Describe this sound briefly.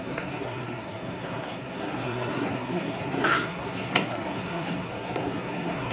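Soup simmering and being stirred with a steel spoon in a frying pan, a thick bubbling and sloshing, with a few sharp clicks of the spoon against the pan.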